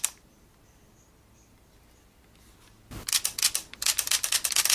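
Mirrorless camera with a 15–45 mm kit lens firing its shutter: a couple of quick clicks at the start, then after about three seconds a rapid burst of shutter clicks that speeds up to about ten a second.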